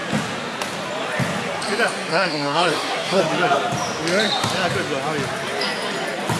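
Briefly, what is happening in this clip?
Reverberant gymnasium hubbub of many voices chattering and calling out, with repeated smacks and bounces of volleyballs being hit on the courts.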